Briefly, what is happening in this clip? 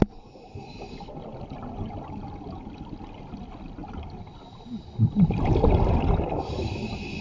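A scuba diver breathing through a regulator underwater.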